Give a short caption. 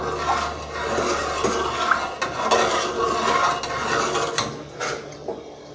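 A slotted spoon stirring and scraping around a large pot of watery pigeon peas in coconut milk, with small clinks against the pot's side.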